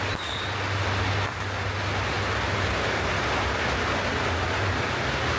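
A long string of firecrackers going off in a dense, continuous crackle, with a few sharper cracks in the first second and a steady low hum underneath.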